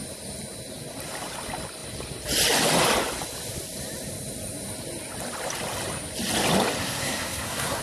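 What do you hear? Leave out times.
Small waves washing up onto a sandy shore in four soft surges.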